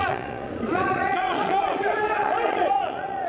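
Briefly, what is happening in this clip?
Wrestling shoes squeaking on the mat in many quick, overlapping chirps as two wrestlers scramble and grapple.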